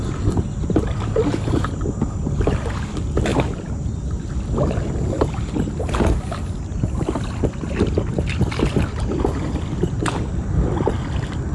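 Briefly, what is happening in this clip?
Water sloshing and splashing around an inflatable float tube as the angler kicks it out across shallow water, with many irregular small splashes and knocks.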